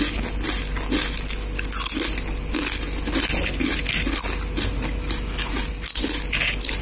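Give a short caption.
Crispy homemade fried potato chips crunching as they are bitten and chewed: a string of sharp, irregular crunches with chewing between them.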